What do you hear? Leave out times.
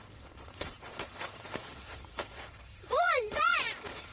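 Scattered light knocks and rustles of children scuffling on an inflatable's floor.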